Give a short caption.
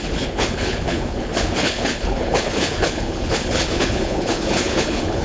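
Passenger train running at speed, heard from inside the carriage: a steady rumble with frequent clicks of the wheels over the rail joints.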